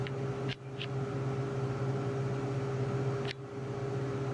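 Steady low mechanical hum with a steady tone above it, broken by two brief clicks, one under a second in and one about three and a half seconds in.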